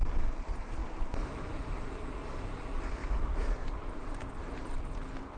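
Mountain bike being ridden on a dirt trail: uneven wind rumble on the action camera's microphone mixed with the noise of the tyres rolling over the ground, loud and steady.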